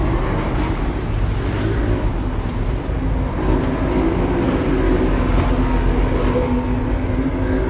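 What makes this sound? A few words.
motorboat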